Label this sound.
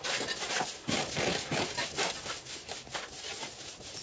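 scraping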